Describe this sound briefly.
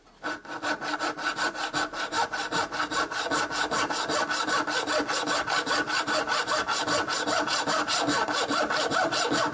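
Mini hacksaw cutting a metal eccentric strap in half.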